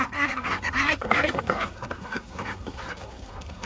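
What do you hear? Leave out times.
A flock of domestic ducks and geese calling, quacking and honking.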